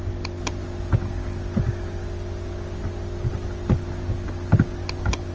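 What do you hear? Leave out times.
Steady electrical hum on the recording, with sharp computer-mouse clicks.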